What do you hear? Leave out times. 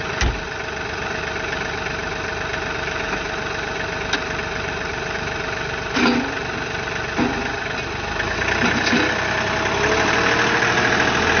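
John Deere 3046R compact tractor's three-cylinder diesel idling steadily, with a few short metal clanks from the rear quick hitch and box blade as the blade is unhooked.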